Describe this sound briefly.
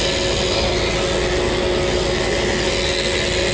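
Rotary pen-style tattoo machine running with a steady whir as its needle cartridge works into skin.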